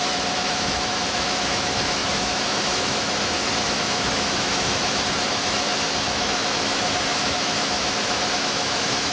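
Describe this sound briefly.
John Deere combine harvesters running at working speed while augering beans into a truck.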